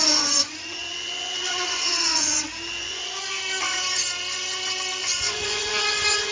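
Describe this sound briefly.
Handheld rotary tool running with a small bit cutting into a wooden knife handle: its motor pitch dips and recovers several times as the bit bites.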